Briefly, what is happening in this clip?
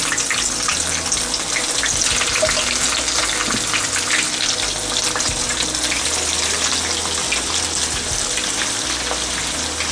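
Cornmeal-breaded okra deep frying in hot oil in a cast iron skillet: a steady sizzle dotted with many small, irregular crackles and pops, as more pieces are spooned into the oil.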